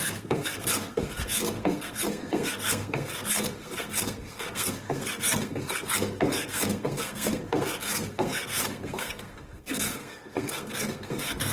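Smoothing plane cutting along the edge of a hard maple board in quick, repeated strokes, the freshly sharpened blade rasping through the wood as it lifts thin shavings. The strokes thin out about eleven seconds in, and two single knocks follow near the end.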